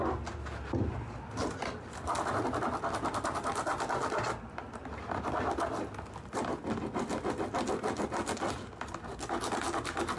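Hands rubbing and pressing a rub-on transfer down onto a textured lampshade: scratchy rubbing in several spells of quick strokes, with short pauses between them.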